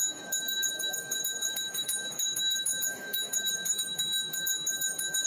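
Puja hand bell rung rapidly and without pause, its steady ringing tone renewed by quick repeated strikes, as in the ritual worship of the cannons.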